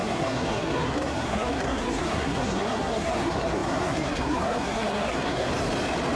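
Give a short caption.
Freight train of autorack cars rolling past at speed: the steady, loud rumble and clatter of steel wheels on the rails, with a steady tone running through it.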